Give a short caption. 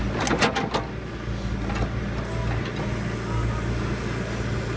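Diesel engine of a John Deere backhoe loader running steadily as the backhoe works its bucket against a large log.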